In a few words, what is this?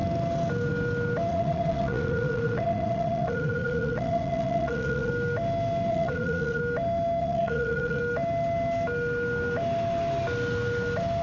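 crossing alarm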